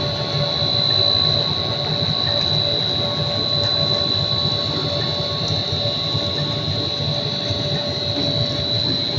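A snack food extruder line running: a steady mechanical drone with a constant high-pitched whine over it.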